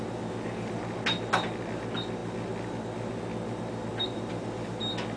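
Ultrasound machine console being operated: a couple of sharp key clicks about a second in and four short high beeps spread through, over a steady low hum.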